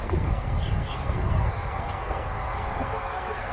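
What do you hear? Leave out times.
An insect, cricket-like, chirping in rapid, even high pulses, with wind gusting on the microphone and a few short bird chirps.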